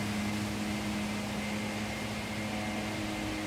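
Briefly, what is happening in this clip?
Steady mechanical hum of a running motor, with a couple of held low tones and a faint high whine over an even hiss.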